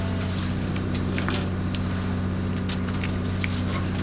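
Boat engine idling: a steady low hum, with scattered faint clicks over it.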